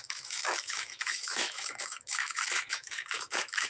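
A cardboard perfume box being opened and the bottle's clear plastic wrapping handled: a run of irregular crinkles and crackles, with one sharper snap about one and a half seconds in.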